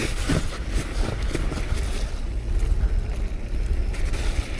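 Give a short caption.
Mountain bike riding down a rough trail: wind rushing over the camera microphone, with knocks and rattles from the bike early on.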